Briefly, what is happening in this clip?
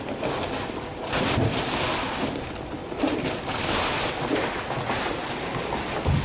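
Guinea pig rustling through wood-shaving bedding and leafy greens: irregular rustling and crackling with scattered sharp clicks.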